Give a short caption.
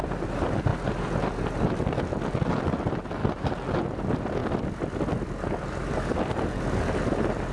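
WWII Willys jeep's four-cylinder engine running on the move, with wind and road noise.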